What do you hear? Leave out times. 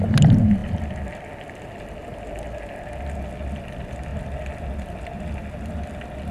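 Underwater sound picked up through a camera housing: a faint steady hum and a low rumble of moving water.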